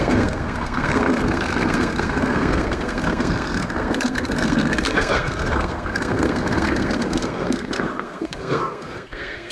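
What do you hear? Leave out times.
Mountain bike descending a rough downhill trail: tyres rolling over dirt and stones, with the bike rattling and clattering over the bumps.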